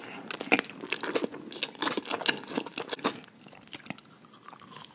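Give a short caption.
Close-miked eating: irregular biting, chewing and wet mouth clicks.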